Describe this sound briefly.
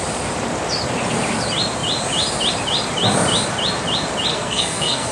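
Small songbirds calling around a bathing pool: scattered high chirps.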